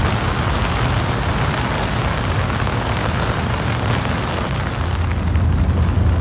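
Steady rain falling on the tent's fabric roof, heard from inside as an even hiss. A low hum joins it about four and a half seconds in.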